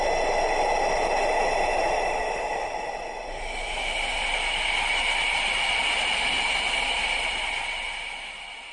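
Slow recorded human breathing used to pace meditation. One long, airy breath of about five seconds gives way, about three seconds in, to a second, hissier breath that fades away near the end, and a new breath begins just after.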